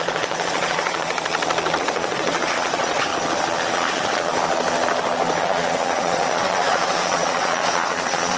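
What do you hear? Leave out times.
Bell 206 JetRanger helicopter.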